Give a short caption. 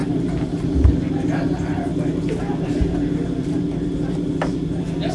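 A steady low hum from the band's stage amplification between songs, under faint murmuring voices.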